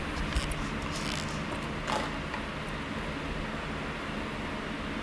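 Steady mechanical room hum from a running air-conditioning unit, with a few faint light clicks and knocks in the first half.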